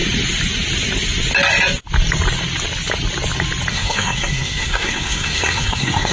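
Prawn and pumpkin curry boiling in a wok, with a dense crackle of small bubbles popping. A brief scrape of the spatula comes just before one and a half seconds in.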